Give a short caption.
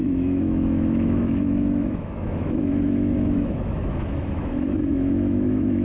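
Enduro motorcycle engine revving up and down in repeated throttle bursts, the note rising, falling and dropping away between bursts, with occasional knocks.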